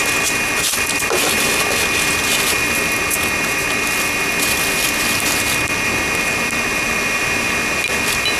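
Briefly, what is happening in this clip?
Pet rats scrabbling about their wire-mesh cage: scattered light clicks and scratches.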